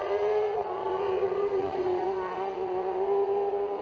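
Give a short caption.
Hill-climb racing vehicle's engine at full throttle, rising in pitch as it accelerates uphill.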